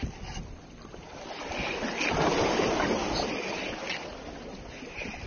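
Wind on the microphone over choppy sea water, a steady rushing haze that swells loudest about two to three seconds in.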